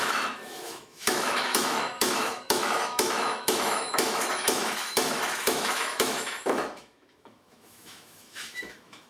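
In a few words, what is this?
hammer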